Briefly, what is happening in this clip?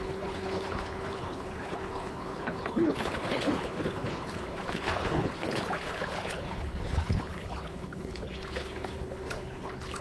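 Kayak being paddled on a lake: a narrow wooden paddle dipping and splashing in the water with each stroke, water lapping along the hull, and a few louder splashes standing out.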